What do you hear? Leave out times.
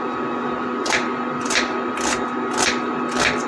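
Kitchen knife chopping a red onion on a plastic cutting board.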